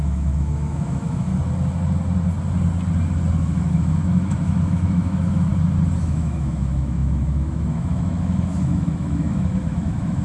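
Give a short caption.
Mustang MTL325 compact track loader's diesel engine running steadily as the machine pushes dirt, with a fainter whine that rises and falls in pitch.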